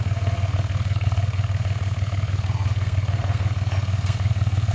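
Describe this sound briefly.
John Deere 5300 tractor's diesel engine running steadily while it works a front-loader grapple through bushes.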